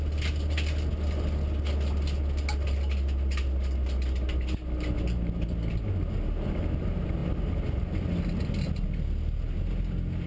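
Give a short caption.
Nissan Sunny race car's engine heard from inside its stripped cabin.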